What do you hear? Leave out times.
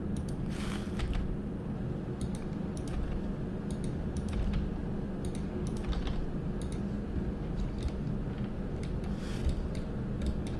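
Computer keyboard keys and mouse buttons clicking now and then in an irregular scatter of short clicks, over a faint steady hum.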